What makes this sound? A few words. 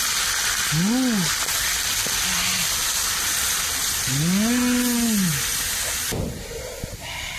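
frying food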